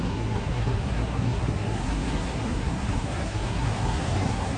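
Steady, even rush of outdoor noise, with a faint thump near the end.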